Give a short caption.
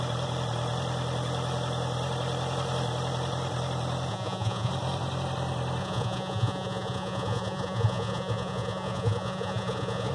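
Honda CBR650F's inline-four engine idling steadily through its stock exhaust.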